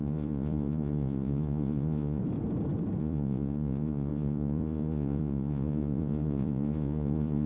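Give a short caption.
Steady, loud cabin noise of an Airbus A330-300 moving along the runway, a low engine rumble heard through the fuselage.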